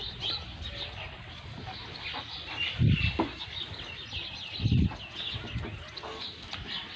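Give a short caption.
Small birds chirping on and off in the background.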